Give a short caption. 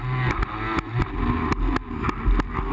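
Yamaha jet ski's two-stroke engine running at speed, its pitch wavering up and down with the throttle, over a constant rush of wind and spray and frequent short thumps as the hull hits the water.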